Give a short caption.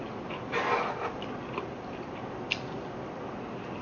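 Close-miked eating sounds: wet chewing and mouth sounds from a spoonful of rice, fried egg and fried sausage, over a steady hiss. Small clicks are scattered throughout.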